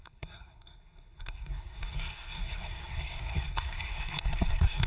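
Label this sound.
skis on snow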